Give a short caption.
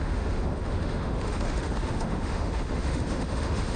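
Wind rushing over an action camera's microphone, with knobby tyres rolling over a dry dirt trail as a mountain bike descends at speed. The noise is loud and steady throughout.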